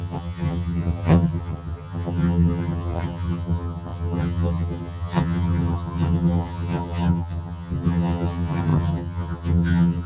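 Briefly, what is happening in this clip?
Wind buffeting the microphone and choppy water slapping against a small boat's hull, with scattered knocks and clicks.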